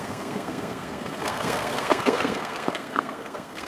Soundscapes > Nature
Sea.Water.Waves.Splash.
Sea records with splashing Recorded that sound by myself with Recorder H1 Essential
Water, Sea-Water-Splash, Splash, Sea